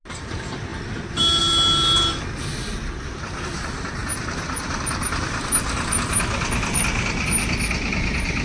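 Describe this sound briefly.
Loaded diesel trucks' engines running steadily under load as they climb.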